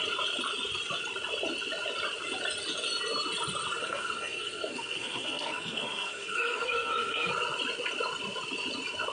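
Streams of cold water pouring from a row of spouts in a stone wall, splashing steadily onto stone and over a hand held under them.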